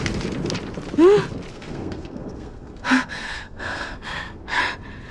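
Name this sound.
wind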